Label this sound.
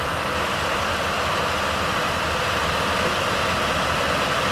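tractor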